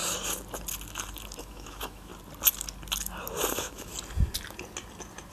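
Close-miked mouth sounds of eating a forkful of instant ramen noodles: slurping and chewing with many small wet clicks, swelling just after the start and again about two-thirds of the way in.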